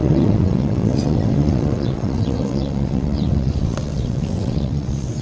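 Outdoor background: a steady low rumble with a few faint, short bird chirps scattered through it.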